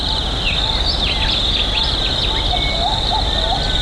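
Outdoor ambience of a steady, high insect trill, with birds calling over it in short chirps and a run of repeated looping notes.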